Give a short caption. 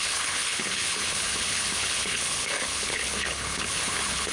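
Ginger-garlic paste sizzling in hot oil in a clay pot, stirred with a metal perforated ladle that clicks and scrapes against the pot.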